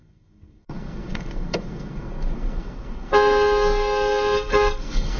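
A vehicle horn honks over the low rumble of road and engine noise for about a second and a half, starting past halfway, with a brief break near its end. Before that the road noise jumps suddenly louder about half a second in.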